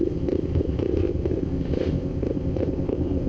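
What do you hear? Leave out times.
Small off-road vehicle engine running under way, its pitch rising and falling with throttle and gear changes, with rattling from the machine.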